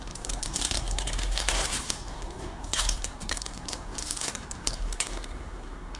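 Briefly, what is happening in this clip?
Foil wrappers of 2022 Panini Prizm football card packs crinkling and tearing as the packs are ripped open and the cards pulled out. It comes as a string of irregular crackles and rustles.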